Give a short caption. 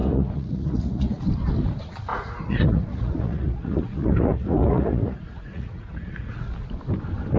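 Footsteps and rustling of someone walking through dry brush and sagebrush, in irregular surges of low crunching and brushing noise with scattered short sharp ticks of snapping twigs.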